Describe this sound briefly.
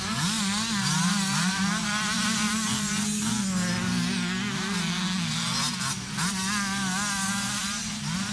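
Several small two-stroke youth motocross bikes racing, their engines revving up and dropping back over and over as the riders work the throttle.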